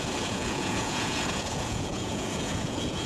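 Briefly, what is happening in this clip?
Morbark HT1684 Predator tracked slow-speed shredder running under load, its 500 hp engine droning steadily while the rotor grinds through waste wood fed in by an excavator grapple.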